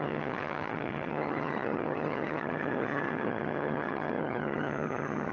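Wind rushing over a bike-mounted camera's microphone while cycling along a road, mixed with road and traffic noise. A faint steady whine sits underneath and dips slightly lower near the end.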